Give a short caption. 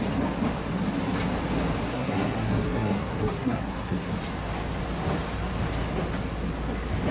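Manyosen tram running along street track, heard from aboard: a steady rumble of wheels and running gear with occasional sharp clacks over the rails.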